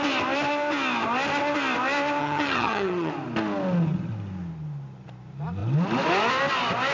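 Ferrari 458's naturally aspirated V8 revved hard while stationary through a triple-tip aftermarket exhaust: held high for about three seconds, dropping back toward idle, then revved up again about five and a half seconds in.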